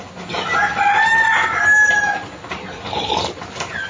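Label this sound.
rooster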